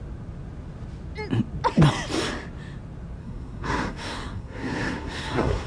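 A person's non-speech vocal sounds: two short falling cries about one and a half seconds in, then breathy bursts, the loudest just after the cries and two more near the middle and end.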